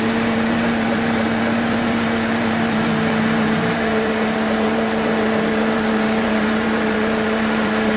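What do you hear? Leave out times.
Mercedes C180 Kompressor's supercharged four-cylinder engine idling steadily with a steady whine, running on a newly fitted serpentine belt.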